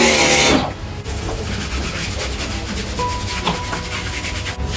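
Bosch Aquatak 125 pressure washer running and spraying through a foam lance in a short burst that cuts off under a second in. Then a wash mitt rubbing over the foam-covered car body, a soft steady scrubbing.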